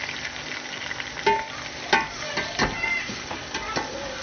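Chicken pota (gizzards) sizzling in hot oil with fried onions in a metal pot, just added. A slotted metal spoon stirs and scrapes against the pot, with several sharp clicks and knocks over the steady sizzle.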